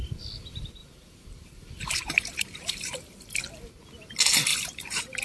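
Shallow water splashing and dripping as a wet fishing net is worked by hand at the water's edge, with a louder splash about four and a half seconds in.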